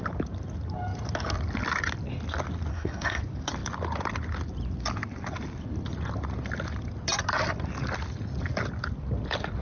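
A metal spatula stirring a large pot of whole shrimp, chopped vegetables and tomato broth: scattered clicks and scrapes of the utensil against the pot and the shrimp shells, with soft sloshing of the liquid. There is a louder scrape about six and a half seconds in.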